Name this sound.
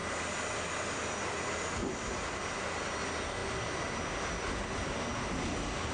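subway train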